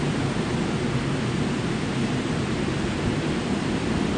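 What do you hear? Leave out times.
Waves breaking on a beach.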